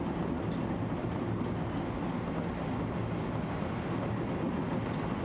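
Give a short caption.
Running sound of an E127-series electric train (KuMoHa E127-8) heard from the front of the motor car as it travels along the line, with steady rail and motor noise and a steady high whine.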